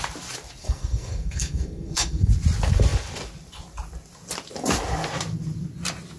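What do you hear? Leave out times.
Handling noises as an angle grinder with a flap disc is picked up and moved: scattered knocks, clicks and low thumps, with the grinder not running.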